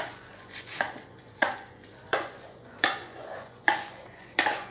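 A wooden spoon knocking and scraping against a cooking pot as thick chocolate-biscuit mixture is scraped out of it. About seven sharp knocks come at a steady pace, roughly one every 0.7 seconds.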